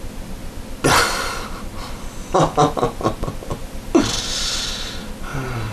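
A man holding back laughter: a sharp breath out about a second in, then a quick run of short chuckles, then a long breathy laughing exhale.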